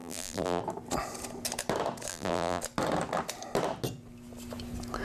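Steel-cased 9mm cartridges being thumbed one by one out of a steel pistol magazine, each round clicking free and clinking onto the table and the other loose rounds. The clicks come at irregular intervals, with a short pause about three and a half seconds in.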